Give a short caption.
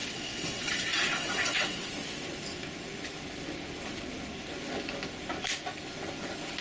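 Handling noise as a slim slot-load DVD drive is fitted into a silver metal enclosure: a few light clicks and taps.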